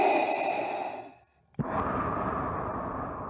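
Darth Vader-style mechanical respirator breathing: a hissing inhale of under two seconds, then a short pause and a longer, lower exhale.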